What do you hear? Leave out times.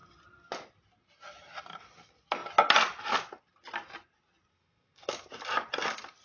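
Corded electric drill boring into the edge of a wooden board, run in short bursts.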